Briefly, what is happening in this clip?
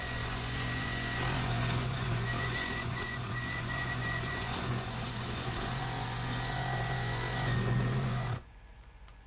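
Red cordless power saw running steadily as it cuts into a tire on a wheel, with a steady high whine.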